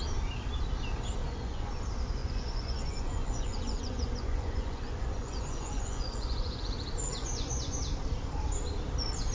Punnetts Town, Heathfield, UK - Cuckoo Calling 1 May 2019
Cuckoo arrived on 19 April - has been calling most mornings. Woke up at 6am to hear this beautiful sound. Tascam DR-05 internal mics with wind muff. Amplified slightly in Audacity